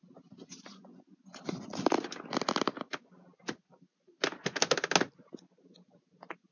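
Two bursts of rough scratching and rubbing right at the microphone, about one and a half seconds in and again about four and a half seconds in, with a few small clicks between and a faint steady low hum underneath.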